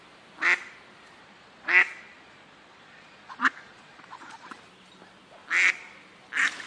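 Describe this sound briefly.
Ducks quacking.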